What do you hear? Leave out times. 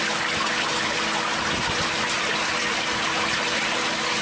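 Water rushing and splashing steadily along the hull of a small electric boat under way, with a faint steady hum of a few tones running under it.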